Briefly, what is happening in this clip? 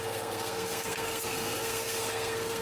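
Steady hum from the running pump and filter of an open Biocube aquarium, with a few light plastic clicks as a filter cartridge is handled and lowered into the rear filter chamber.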